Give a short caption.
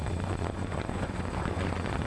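DJI Phantom quadcopter's four electric motors and propellers buzzing steadily in a hover, heard from the GoPro mounted on it, with a thin whine that shifts slightly in pitch.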